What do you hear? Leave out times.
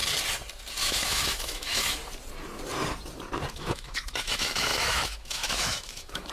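Close-up biting and chewing of packed freezer frost: dense, squeaky crunching and crackling, with fingers scraping frost off the floor of a chest freezer.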